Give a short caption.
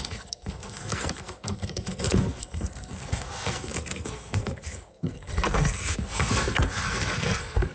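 Cardboard shipping box being handled and opened: irregular rustling, scraping and knocks of cardboard.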